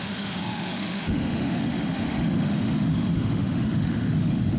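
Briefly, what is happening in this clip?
Jet dragsters' turbojet engines running at the starting line: a steady, loud roar with a high whine.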